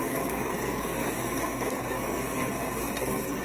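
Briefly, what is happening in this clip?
Belt grinder running steadily, its abrasive belt grinding a pattern-welded (1084 and 15N20 Damascus) steel knife blade held against it.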